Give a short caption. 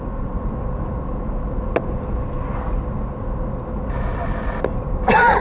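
Road and engine noise from inside a moving car, a steady low rumble with a faint steady whine, broken by a few sharp clicks.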